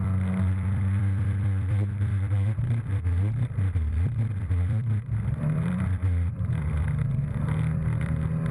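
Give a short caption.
Jet ski engine running at speed.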